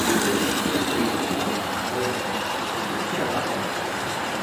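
HO scale model train coaches rolling past close by, with a steady rolling noise of their wheels on the rails.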